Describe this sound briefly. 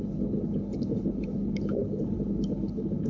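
Aquarium room ambience: a steady low hum with a soft haze of water noise beneath, dotted with faint, irregular ticks and clicks.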